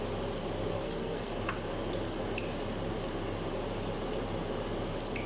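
Dough balls for luqaimat frying in hot oil in a pan: a steady sizzle with scattered small pops and crackles, over a steady low hum.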